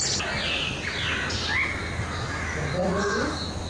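Wild birds calling in woodland: a string of short calls, some high and chirping, some sliding in pitch, the loudest just at the start.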